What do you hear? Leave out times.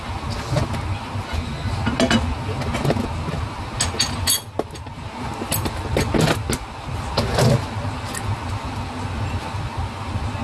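Toman fish steaks frying in hot oil in a cast iron skillet.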